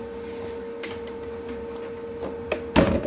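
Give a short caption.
A few light clicks and knocks.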